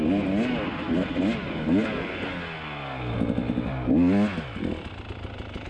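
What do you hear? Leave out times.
Dirt bike engine revving hard as it is ridden, its pitch climbing and dropping again and again with the throttle and gear changes.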